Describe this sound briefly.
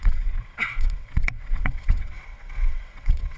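Mountain bike jolting over a rough, stony dirt trail.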